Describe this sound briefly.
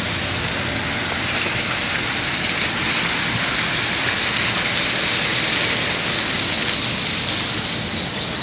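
Steady rushing and hissing of water churned by a ferry alongside the quay, over a faint low engine hum.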